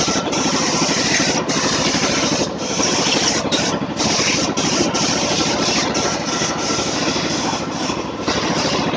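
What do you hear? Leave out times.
Paint spray gun hissing in long passes broken by frequent short pauses, with a steady machine hum underneath.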